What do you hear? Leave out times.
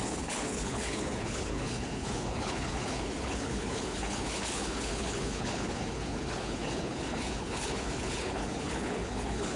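R68 subway train running past close by along the platform: a steady loud rumble of steel wheels on rail.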